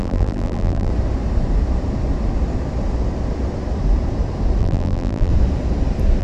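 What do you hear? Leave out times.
Steady low rumble inside an Amtrak passenger car.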